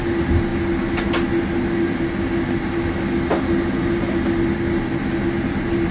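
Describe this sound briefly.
Boeing 787-8's GEnx engines and rolling gear heard inside the cabin during taxi: a steady hum with a strong low tone over a rumble from the wheels.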